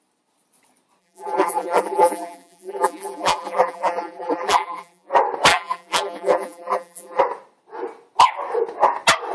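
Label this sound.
dog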